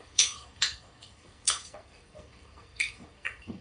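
Eating sounds: about half a dozen short, sharp, wet clicks from chewing and from chopsticks handling food in the dishes.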